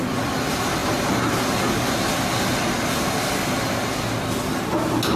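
Steady machine drone with a low hum, like a ventilation fan running. A brief, louder scuffing noise comes near the end.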